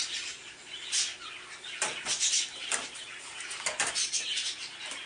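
Clicking and clattering of a flat-panel TV's plastic speaker unit and metal parts being handled, with sharper knocks about one and a half, two and a half and three and a half seconds in.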